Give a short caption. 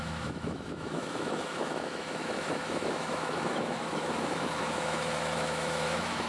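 JCB Fastrac 3230 tractor's diesel engine running steadily under load while drawing a 16 m set of Simba rolls across a field.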